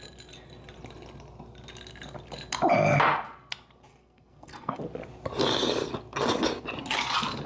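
Spoons and chopsticks clinking and scraping against plates and bowls as two people eat soupy braised kimchi, busiest in the last three seconds. A short voiced exclamation comes about two and a half seconds in.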